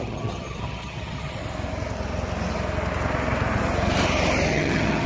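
A motor vehicle approaching on the road, its engine and tyre noise growing steadily louder over a few seconds.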